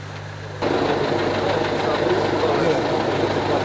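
A vehicle engine running, with people talking nearby. Under a second in, the sound gets abruptly louder and fuller.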